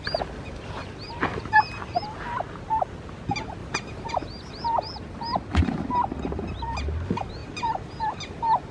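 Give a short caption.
Domestic turkeys calling.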